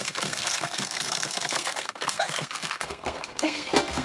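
Cardboard and plastic toy packaging being cut and pulled apart with a knife: a dense run of rapid clicks, snaps and crackles.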